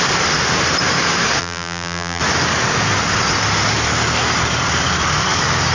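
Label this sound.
road traffic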